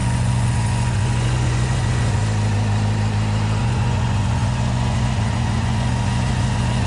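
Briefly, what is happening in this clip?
Honda CB400SF VTEC Revo's 399 cc inline-four idling steadily through its stock exhaust.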